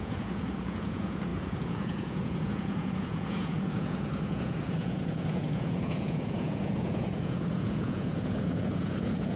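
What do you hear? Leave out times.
A small engine runs steadily with a low, even hum that grows gradually louder. It is most likely the engine of the red wheeled construction machine beside the lane.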